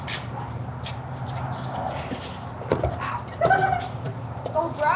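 Voices calling out and laughing, with a few sharp knocks before the voices start.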